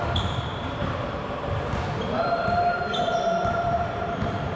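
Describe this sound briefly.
Basketball bouncing on a gym's hardwood floor during a game, irregular thuds throughout. Several short high squeaking tones sound over it.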